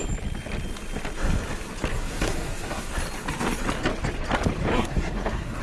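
Specialized Turbo Levo electric mountain bike descending a rough dirt trail: a steady low rumble of tyres and wind, with frequent irregular knocks and rattles as the bike chatters over rocks and roots.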